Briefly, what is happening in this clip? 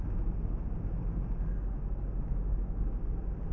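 In-cabin road noise of a Renault Mégane 1.5 dCi driving on a wet road: a steady, loud, low rumble with tyre hiss.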